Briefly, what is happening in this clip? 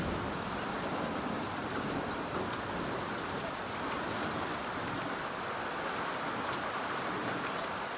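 Steady hiss of heavy rain, with low rumbles of thunder.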